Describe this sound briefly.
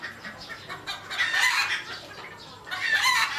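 A flock of red junglefowl and chickens clucking and calling without a break, with roosters crowing in among the calls.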